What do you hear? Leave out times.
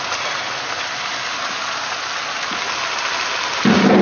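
Beef and sauce sizzling in a stainless-steel sauté pan on a gas burner, a steady hiss, with broccoli just added on top.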